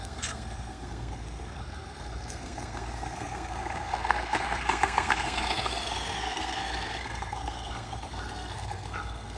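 Toy RC car (Adventure Force Baja Brute) driving: its small electric motor whines and its plastic wheels rattle on the concrete as it comes up close, loudest about four and a half seconds in, then fading as it moves away.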